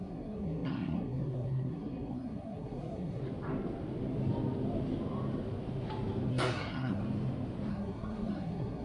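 Shopping cart rolling over a store floor, a steady low rumble, with one sharp click about two-thirds of the way through.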